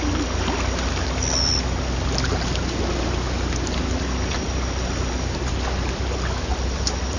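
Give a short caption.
Lakeshore ambience: water lapping gently against rocks over a steady low rumble.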